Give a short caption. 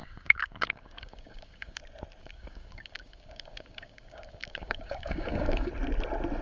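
Muffled underwater water noise picked up by a submerged camera: gurgling and sloshing.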